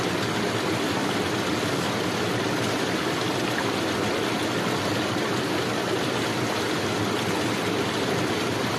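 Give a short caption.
A stream running steadily: an even, unbroken rush of flowing water.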